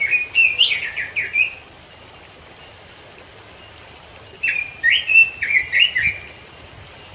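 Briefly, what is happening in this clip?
Red-billed leiothrix (Pekin robin) singing.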